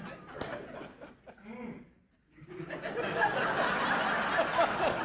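A voice speaking briefly, then after a short pause an audience breaks into laughter about two and a half seconds in, many voices laughing and chattering together.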